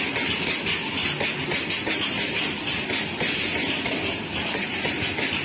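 Freight train of open wagons rolling past close by: steady noise of steel wheels running on the rails, with a fast, continuous clatter.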